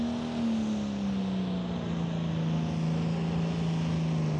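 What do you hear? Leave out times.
International Harvester 1466 Turbo tractor's turbocharged diesel engine running hard under load while pulling a weight-transfer sled, its pitch rising and falling.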